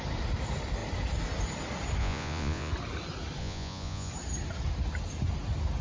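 Outdoor ambience: a low, uneven rumble throughout, with a few faint, short high chirps.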